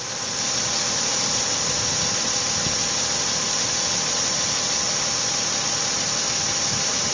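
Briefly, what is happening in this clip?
A 50-tonne truck crane's engine and hydraulics running steadily with a continuous high whine and a lower hum.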